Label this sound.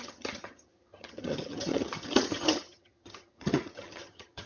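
plastic bottle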